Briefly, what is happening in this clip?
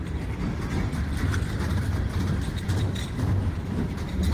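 Freight cars (boxcars and coil steel cars) rolling past close by: a steady low rumble of steel wheels on rail, with continual clicking clatter from the wheels.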